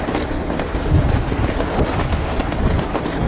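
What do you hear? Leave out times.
Mountain bike ridden over a pebble and rock beach: tyres crunching over stones while the bike rattles with many small irregular knocks, over a steady low rumble.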